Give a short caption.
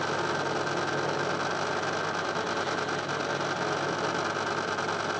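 Metal lathe running steadily with its chuck spinning while an insert tool turns down a square block of aluminium.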